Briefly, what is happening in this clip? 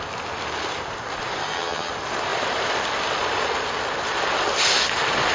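Plastic sled scraping and hissing as it slides over an icy driveway, growing steadily louder as it approaches.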